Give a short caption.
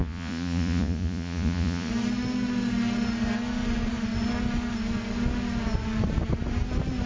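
DJI F550 hexacopter's six electric motors and propellers buzzing steadily, the pitch wavering up and down as the motors adjust speed.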